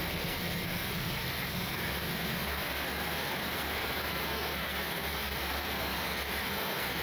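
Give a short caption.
Steady rushing noise inside a Boeing 777-300ER climbing after takeoff: air and jet engine noise.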